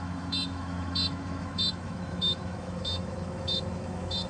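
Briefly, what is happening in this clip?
Kubota DC-93 combine harvester running steadily as it cuts and threshes rice.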